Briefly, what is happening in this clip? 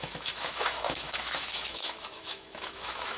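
Paper play money and cards being handled on a wooden table.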